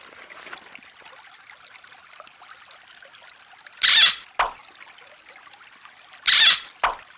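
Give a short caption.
Shallow creek water trickling over rocks, a steady low hiss.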